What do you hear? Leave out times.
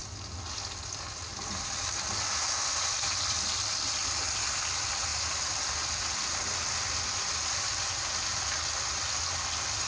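Sliced mushrooms sizzling in hot oil in a wok with fried shallots and garlic.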